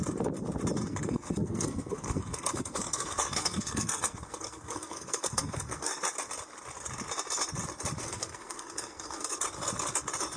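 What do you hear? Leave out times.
Hoverboard hub motors driving a small remote-controlled robot over a rough dirt-and-gravel track, its wheels and frame rattling, with irregular low rumbling surges throughout.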